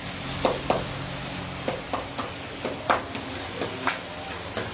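A steel ladle clinking and knocking against a wide steel serving pan: irregular sharp clinks, a few a second, over a low steady hum.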